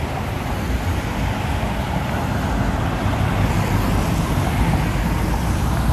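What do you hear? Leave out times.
Road traffic passing on a wet street.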